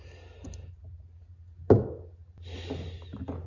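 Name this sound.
metal parts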